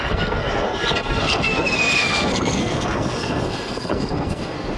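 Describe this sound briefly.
Jet aircraft flying past with a steady engine rush.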